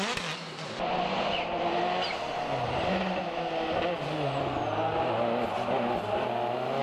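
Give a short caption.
Lancia Delta Proto S7 rally car's engine revving up and down over and over as it weaves through a cone slalom, each gate bringing a drop and a fresh climb in pitch.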